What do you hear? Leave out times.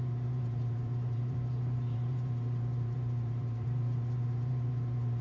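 Steady low electrical hum with evenly spaced overtones, unchanging throughout.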